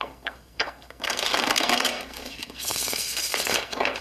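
A tarot deck being shuffled by hand: a few light card taps, then two fast fluttering runs of the cards about a second each, one beginning just after the first second and one near the end.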